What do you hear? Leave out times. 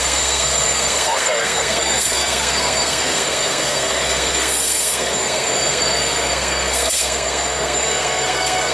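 CSX EMD SD70MAC diesel-electric locomotive running as it moves an intermodal train: a deep steady engine rumble with a high-pitched whine on top.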